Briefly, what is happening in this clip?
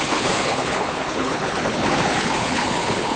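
Steady rush of wind on the microphone mixed with river water lapping, with no sudden sounds.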